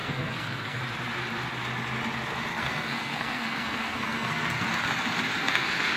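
Jouef HO-scale 141 steam locomotive model running along the layout track: a steady electric-motor hum with the rumble of its wheels on the rails, growing louder about five seconds in.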